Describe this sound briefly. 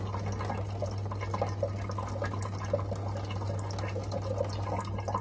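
Water running from a tap, with a patter of drips and splashes over a steady low hum.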